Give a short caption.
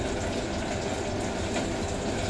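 Food deep-frying in a pan of hot oil: a steady sizzle with faint crackles, over a steady low hum.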